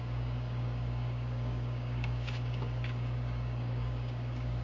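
Steady low mechanical hum, like an appliance motor running, with a few faint light clicks a couple of seconds in.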